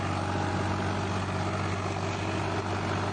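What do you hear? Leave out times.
Indo Farm tractor's diesel engine running steadily under load while pulling a disc harrow through soil.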